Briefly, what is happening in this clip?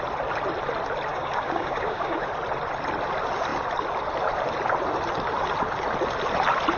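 Flowing river water rushing steadily around a wading angler, with a few sharp clicks.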